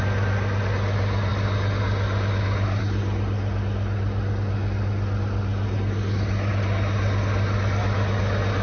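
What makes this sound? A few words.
truck engine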